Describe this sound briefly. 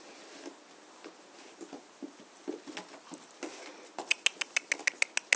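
German shorthaired pointer puppies playing with toys on grass.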